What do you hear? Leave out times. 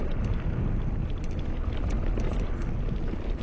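Wind buffeting the microphone and tyres rumbling on a dirt trail during a fast mountain-bike descent, with frequent rattles and knocks from the bike over roots and bumps.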